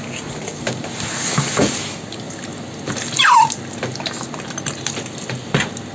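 A dog gives one short high whine, falling steeply in pitch, about halfway through. A sharp knock about two seconds in and a lighter one near the end.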